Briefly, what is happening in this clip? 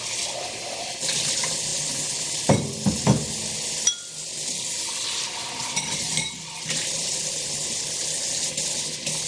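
Kitchen faucet running steadily into the sink while dishes are washed by hand.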